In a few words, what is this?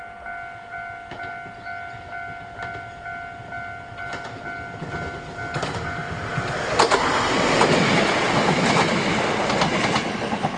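train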